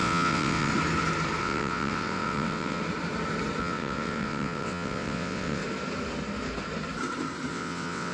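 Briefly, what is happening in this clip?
Hornby OO gauge model A4 Pacific locomotive running with its coaches.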